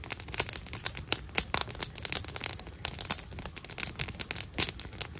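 Wood campfire crackling and popping: many sharp, irregular snaps several times a second over a low rumble.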